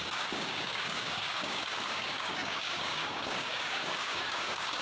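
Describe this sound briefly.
Firecrackers going off inside a burning building: a dense, continuous crackling of pops and small bangs.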